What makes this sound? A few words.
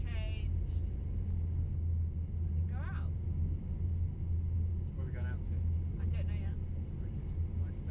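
car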